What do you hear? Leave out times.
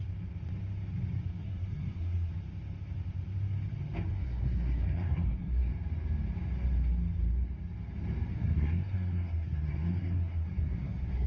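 The engine of a stripped, roll-caged race car running while the car sits still, heard from inside the cabin. It is a loud, low rumble that rises and falls slightly in pitch.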